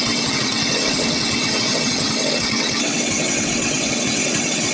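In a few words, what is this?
chainsaw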